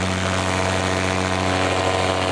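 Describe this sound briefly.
Powered paraglider's backpack motor and propeller running steadily in flight, holding an even pitch throughout.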